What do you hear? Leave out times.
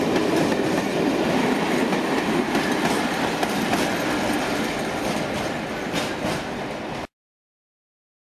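A diesel-hauled train of passenger coaches passing close by, led by a Class 47 locomotive.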